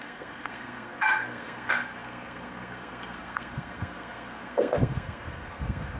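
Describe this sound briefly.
Kittens scuffling and wrestling in a fabric play cube.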